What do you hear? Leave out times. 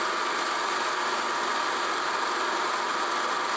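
Film projector running steadily: an even mechanical whirr with a constant high hum, and no other sound over it.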